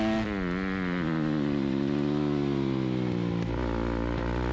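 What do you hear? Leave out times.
Honda CRF250R single-cylinder four-stroke motorcycle engine at racing throttle, heard from on board. Its note climbs under acceleration, drops sharply at each gear change and falls away when braking into the corners, over and over, with wind rush over the microphone.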